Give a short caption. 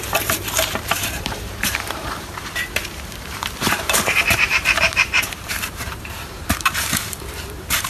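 Spade digging into dark garden-like soil: faint, scattered crunches and knocks as the blade cuts in and clods turn over and tumble.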